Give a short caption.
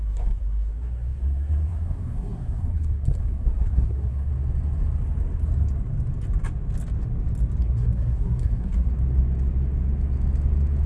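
Car driving in traffic, heard from inside the cabin: a steady low engine and road rumble, with a few light clicks.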